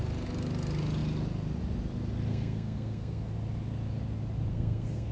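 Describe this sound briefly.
Street traffic.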